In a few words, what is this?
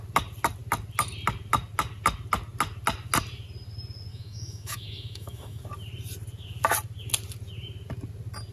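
wood chopping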